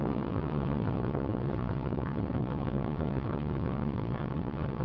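Steady low rumble of the rail-wagon ferry MV Uhuru's engines and propeller wash as it manoeuvres slowly onto the railway link span, mixed with wind noise on the microphone.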